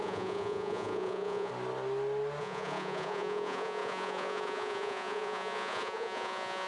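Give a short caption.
Exhaust of a fully warmed Subaru Impreza WRX STI (GDB) with its 2.0-litre turbocharged flat-four, revved with no load while parked.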